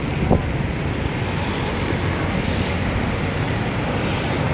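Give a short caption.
Motorbike engine running steadily, with road traffic around it, as heard while riding along a city street.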